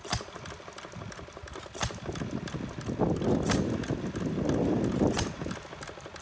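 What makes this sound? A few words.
hit-and-miss engine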